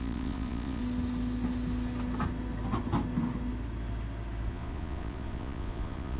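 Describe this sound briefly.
Cat hydraulic excavator's diesel engine running.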